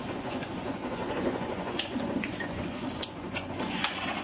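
A kitchen oven running with a faint steady hum, with several sharp clicks in the second half.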